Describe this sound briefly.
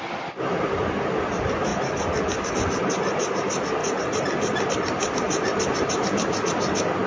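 Metal spatula knife scraping the sides of a plaster of Paris cube, trimming it to shape.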